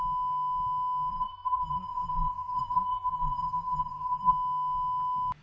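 Steady 1 kHz line-up (reference) tone recorded with colour bars at the head of a videotape, one unbroken beep that cuts off suddenly near the end.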